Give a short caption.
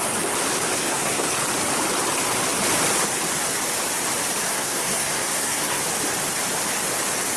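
Steady rush of flowing stream water, an even hiss with no clear splashes or knocks.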